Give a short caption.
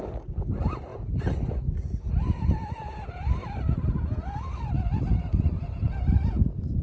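Axial Wraith Spawn RC rock racer's electric motor whining.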